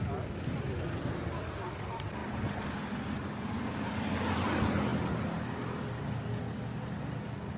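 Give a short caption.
Busy city street traffic: vehicle engines running in a steady low rumble.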